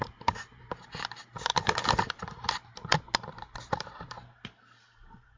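A run of quick, irregular clicks and taps that thins out about four and a half seconds in.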